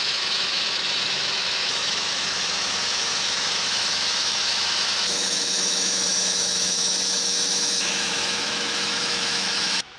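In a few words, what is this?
construction machinery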